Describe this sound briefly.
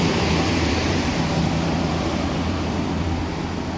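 Diesel railcar engine running with a steady low drone as the train pulls out and moves away.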